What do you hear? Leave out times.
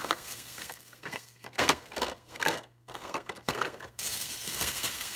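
Carded Hot Wheels cars in plastic blister packs being handled and shuffled: plastic and cardboard rustling, crinkling and clacking in irregular bursts.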